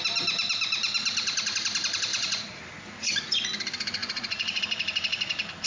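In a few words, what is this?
shrike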